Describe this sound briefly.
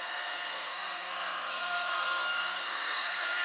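Electric 700-size scale model helicopter of a Lockheed XH-51 in flight: rotor noise with a steady whine from its electric drive.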